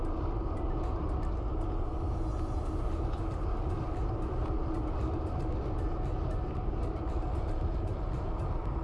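Steady rush of wind buffeting a handlebar-mounted action camera's microphone, with tyre hum from a road bike rolling at speed on asphalt.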